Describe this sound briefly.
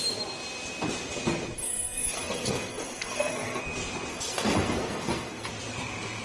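Richpeace automatic cup mask machine running: a steady mechanical hum with irregular clacks from its pneumatic pick-and-place arms and conveyor.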